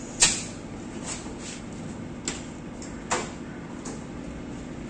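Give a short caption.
Motorcycle tyre being worked on a tyre-changer machine: repeated sharp metal clanks and clicks from tyre levers and tools.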